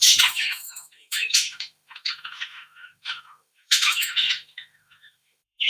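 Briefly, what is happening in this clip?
Budgerigars chattering.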